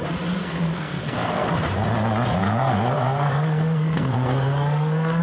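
Rally car engine at full throttle as the car drives past, the revs climbing and dropping several times with quick gear changes, over tyre and road noise.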